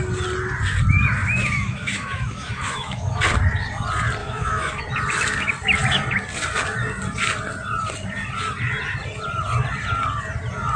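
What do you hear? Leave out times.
Several birds calling over one another: short, repeated, arching calls, with a low rumble underneath.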